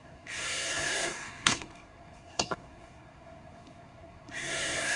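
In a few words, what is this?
toy helicopter motor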